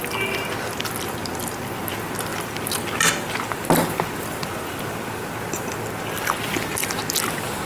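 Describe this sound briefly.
A person eating rice and duck egg curry by hand: chewing and mouth sounds, with fingers squishing the rice on a steel plate. A few sharp clicks come through.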